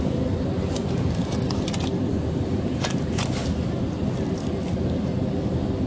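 Steady low hum with a few faint steady tones in it, starting and stopping abruptly. Over it come a few short crinkles, about one to three seconds in, as a vacuum-sealed plastic pork roast package is handled.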